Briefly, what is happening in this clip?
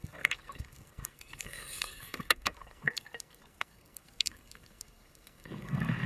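A scuba diver breathing through an open-circuit regulator underwater.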